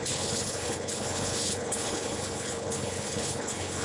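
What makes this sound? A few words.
spray gun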